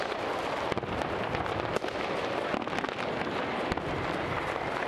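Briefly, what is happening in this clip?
A dense fireworks barrage: bangs and crackling pile on one another without a break.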